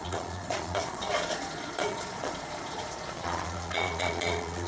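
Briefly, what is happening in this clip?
Oil sizzling steadily in a pan on a gas stove.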